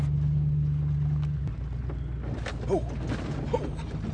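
Pickup truck cab noise: the running engine and the defrost blower make a steady low hum that eases slightly under two seconds in. Two brief squeaks come near the middle.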